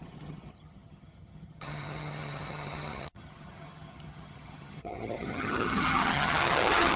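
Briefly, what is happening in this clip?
A string of short, abruptly cut snatches of jet airliner engine noise, one with a steady low hum.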